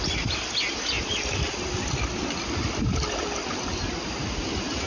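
Water pouring steadily into a kadai of curry, with a few bird chirps in the first second and a single low knock about three seconds in.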